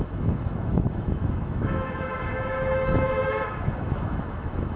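A road vehicle's horn sounds once, a steady pitched note held for nearly two seconds about two seconds in, over a constant low rumble of street traffic.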